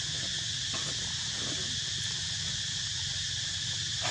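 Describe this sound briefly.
Steady high-pitched drone of insects.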